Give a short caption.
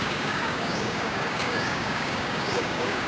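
Water splashing and sloshing in a pond as a macaque moves through the water.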